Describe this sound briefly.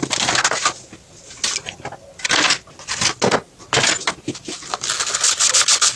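Steel wrenches handled in thin aluminium foil trays: crinkling foil, knocks of metal on foil, and two stretches of fast, even rubbing as the wet wrenches are worked in the tray.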